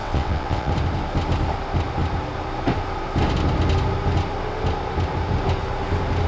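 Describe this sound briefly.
Kintetsu 1010 series electric train running, heard from inside the car.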